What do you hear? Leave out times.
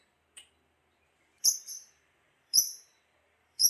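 Fischer's lovebird calling.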